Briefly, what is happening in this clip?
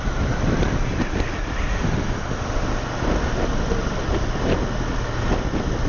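Wind rushing over the microphone on a Royal Enfield Continental GT 650 riding at speed, with the bike's parallel-twin engine running steadily underneath.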